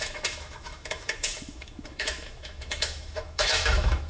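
Scattered light clicks and taps of fingers handling the screw-on terminal caps and crimped ring terminals on a small power inverter's DC input posts, a little louder near the end.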